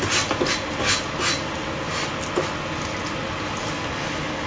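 Metal ladle stirring thick chickpea masala in a kadhai, a scattered run of quiet scrapes against the pan.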